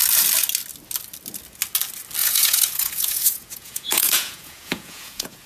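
Dry herb seasoning shaken from a plastic shaker over raw Cornish hens in a foil pan, in short rattling bursts, with a louder crinkle of the foil pan about three and a half seconds in.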